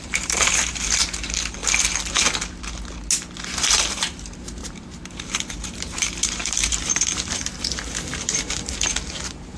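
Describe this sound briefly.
Hands packing an order, with plastic packaging and a metallic bubble mailer crinkling and rustling in irregular bursts mixed with small clicks from the keychain's hardware.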